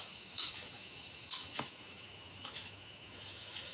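Three sharp crunches of a mouth biting and chewing crisp food close to the microphone, in the first second and a half, over a steady high chirping of crickets. One strand of the chirping stops partway through.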